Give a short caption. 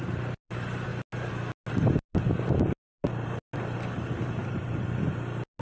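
Car rolling slowly with a steady low engine and road rumble and some wind noise, swelling louder a couple of times.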